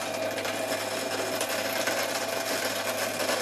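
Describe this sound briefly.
A twin-shaft shredder running steadily as it chews through soft Kinetic Sand: an even mechanical whirr of its motor and cutter shafts, with a low hum.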